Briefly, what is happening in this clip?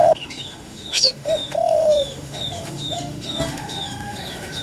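Birds calling.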